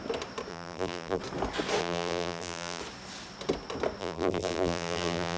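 Plastic center console and trim being worked into place: a scatter of light knocks and clicks, with a short rustle about two seconds in.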